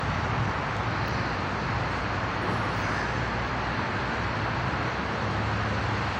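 Steady outdoor background noise: an even low rumble with a hiss over it and no distinct events.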